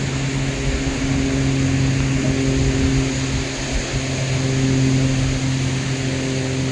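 A steady low hum with a hiss above it, unchanging in pitch and level.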